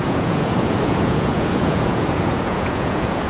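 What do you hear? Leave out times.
Large river waterfall running in high water.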